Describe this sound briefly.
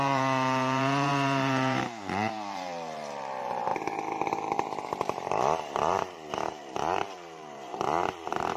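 Stihl two-stroke chainsaw cutting sengon wood.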